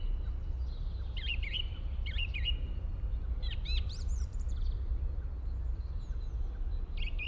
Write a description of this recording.
a very talkative bird sitting on one of the pine trees displaying its wide range of calls.